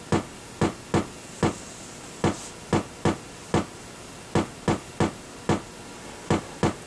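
Rob Hordijk Rungler's pulsed output running at slow LFO rate with its mode switch on sparse, heard as sharp clicks about two a second. The spacing is uneven, in short runs of two or three, the chaotic pulse pattern that the Rungler's shift-register feedback produces.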